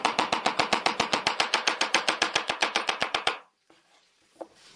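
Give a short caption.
Kitchen knife rapidly chopping an onion on a plastic cutting board.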